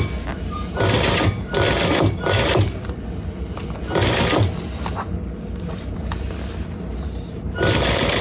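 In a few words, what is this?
sewing machine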